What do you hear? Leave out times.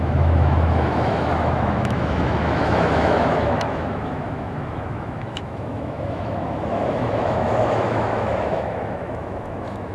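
Outdoor vehicle rumble.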